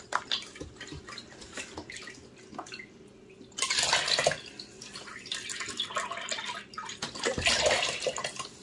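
Stock pouring from a carton into a silicone measuring cup held over a metal pot, a faint splashing trickle of liquid that starts about three and a half seconds in after a few light ticks.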